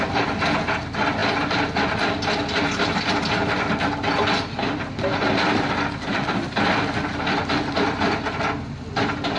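Lonking excavator working rock: its engine running steadily under a continuous clatter of stones as the bucket scrapes and breaks loose rock.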